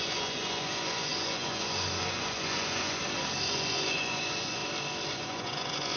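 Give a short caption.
Bench-mounted motor spinning a wire brush wheel against a metal motorcycle engine casing: a steady scrubbing, rasping noise with the motor's hum under it, as old grime is brushed off the engine part to refurbish it.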